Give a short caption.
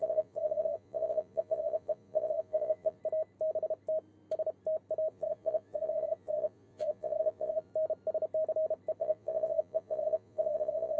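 Morse code sent on a home-made 3D-printed single-lever paddle, heard as the transceiver's CW sidetone: a single steady beep of one pitch, keyed on and off in quick dots and dashes.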